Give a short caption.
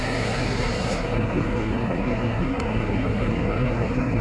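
Diesel locomotive of a narrow-gauge train running past close by, a low engine rumble that grows gradually louder as it comes alongside.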